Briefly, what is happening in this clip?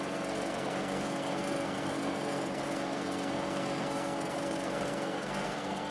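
John Deere X585 garden tractor's V-twin engine running steadily at a constant speed as the tractor drives, heard close up from the operator's seat.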